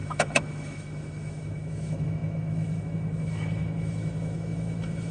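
Steady low drone of a car driving on a snowy ice road, heard from inside the cabin, with two sharp clicks in quick succession about half a second in.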